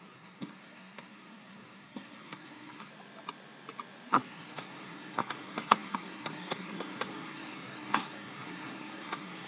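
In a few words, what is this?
stylus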